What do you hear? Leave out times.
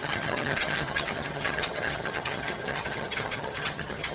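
Belt-driven sugarcane crushing mill running steadily, its geared rollers crackling and clicking densely as cane stalks are fed in and crushed for juice.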